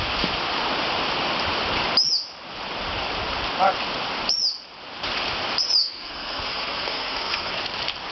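Three short, high pips of a gun-dog training whistle, spread over about four seconds: whistle commands to a retriever being handled. Under them is a steady rushing hiss.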